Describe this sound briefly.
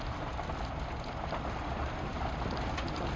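Sedan driving slowly down a rough dirt road: a steady rumble of tyres and engine, with no distinct knocks.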